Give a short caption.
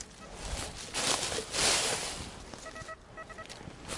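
Footsteps and rustling through dry leaves and twigs.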